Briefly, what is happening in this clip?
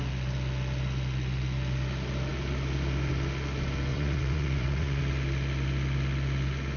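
A diesel engine of compact earthmoving equipment running steadily.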